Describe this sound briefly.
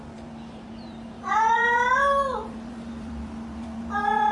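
Domestic cats meowing.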